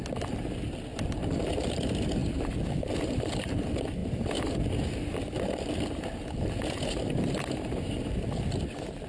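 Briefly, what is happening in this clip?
Mountain bike riding over a rough dirt and rock trail: tyres rolling on dirt, with the bike rattling and knocking over bumps.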